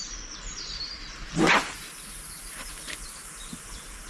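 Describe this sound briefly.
Small birds chirping faintly in the background by a lake.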